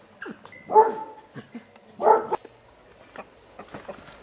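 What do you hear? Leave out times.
Chickens calling.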